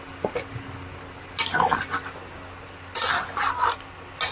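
A spoon clattering and scraping against a kadai as the mutton curry is stirred, in three short bouts.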